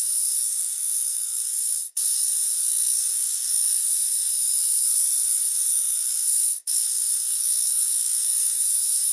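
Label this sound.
hiss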